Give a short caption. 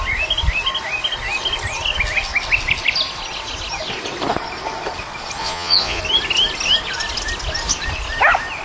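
Songbirds chirping and trilling over a scrubby hillside, with short barks or yelps from hunting hounds.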